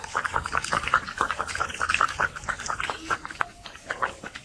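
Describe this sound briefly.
Kitten licking the inside of a clear cup.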